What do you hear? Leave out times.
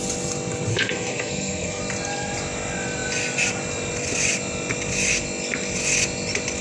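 A kitchen knife slicing through an onion in short, irregular cuts, with sharp clicks as the blade or slices meet the metal pot. A faint steady hum sits underneath.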